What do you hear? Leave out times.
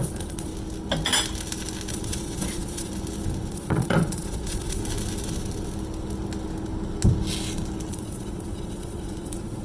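Banana pancake frying in a nonstick pan, a faint crackling sizzle.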